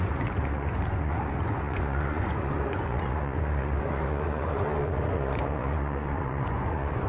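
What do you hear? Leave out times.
A steady low rumble of outdoor noise, with a few faint ticks scattered through it.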